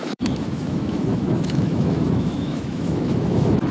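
Wind buffeting the camera microphone: a steady low rumble that sets in after a brief gap just under half a second in.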